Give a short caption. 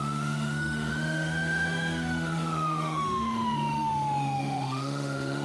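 A vehicle siren wailing.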